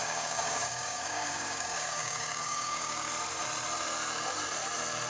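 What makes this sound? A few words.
car engine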